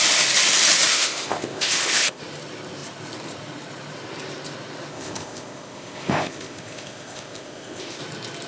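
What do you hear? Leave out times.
Close-up handling noises of sesame-coated balls being pressed and poked on a plate.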